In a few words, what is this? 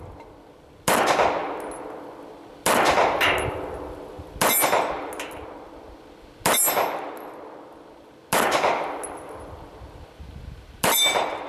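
pistol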